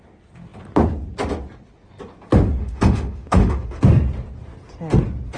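A series of loud, irregular bangs and thuds, about seven of them, spaced roughly half a second to a second apart.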